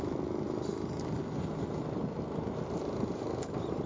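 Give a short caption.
A fishing boat's engine running steadily with an even, low drone.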